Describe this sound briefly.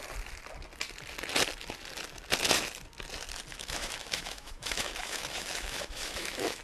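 Plastic bags of packaged clothing crinkling and rustling as they are picked up and handled.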